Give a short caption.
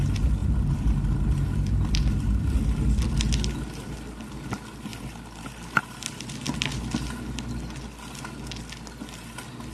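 Child's small bicycle rolling over concrete.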